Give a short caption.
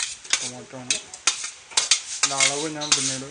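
Sliced tomatoes scraped off a steel plate into a pot of frying onions: a metal spoon scrapes and clicks repeatedly against the plate, some scrapes squealing, over the sizzle of the onions frying.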